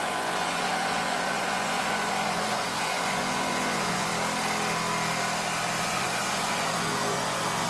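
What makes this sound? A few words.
power saw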